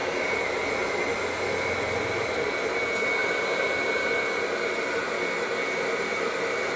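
Handheld hair dryer running steadily on its blow setting, a thin steady whine above the rush of air.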